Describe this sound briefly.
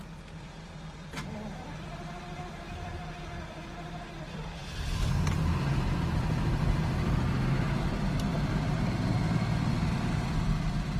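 Jaguar XJS 5.3-litre V12 engine started after standing unused for a long time, running on fresh fuel.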